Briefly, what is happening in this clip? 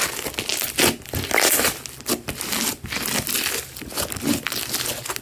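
Thick glossy slime being stretched, folded and pressed by hand. It gives off irregular sticky crackles and sharp pops of trapped air, in clusters with short quiet pauses between.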